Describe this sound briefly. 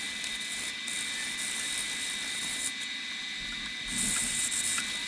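Wet-and-dry abrasive paper scraping over a rusty steel saw plate wet with mineral spirits, a faint hissing rasp that comes and goes.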